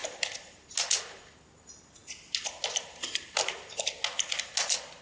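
Computer keyboard being typed on: separate key clicks, a few taps with two louder strokes about a second in, a short pause, then a quicker run of keystrokes.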